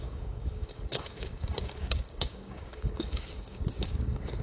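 Irregular light clicks and taps, several a second and at uneven spacing, over a low rumble.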